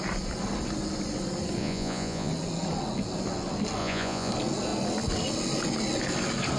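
Electric drivetrains of 1/10-scale RC crawlers with 540-size motors running steadily with a low whine, with scattered clicks and crunches of the tyres climbing over loose rocks and gravel.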